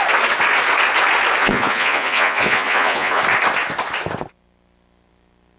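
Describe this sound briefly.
Audience applauding after a comedy set.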